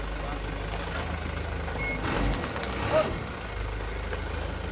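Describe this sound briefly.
Engine of a van with a roof beacon running at low speed, a steady low rumble. Faint voices of people can be heard in the background.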